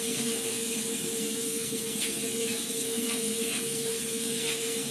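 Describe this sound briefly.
A steady hiss with a constant hum under it, from the stove, with a few light clicks and rustles of kitchen things being handled.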